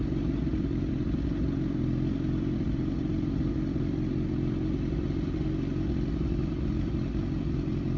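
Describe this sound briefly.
Suzuki GSX-R1000's inline-four engine idling steadily while its throttle bodies are vacuum-synchronised.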